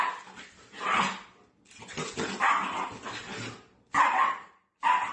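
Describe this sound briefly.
Shiba Inu barking repeatedly in play while tugging at a toy, about six barks and yaps, some short and some drawn out.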